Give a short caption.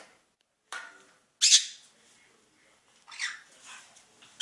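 Blue-and-gold macaw giving a string of short squawks at uneven intervals.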